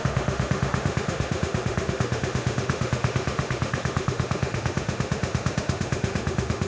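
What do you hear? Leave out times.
A small stationary engine running steadily with an even, rapid pulse.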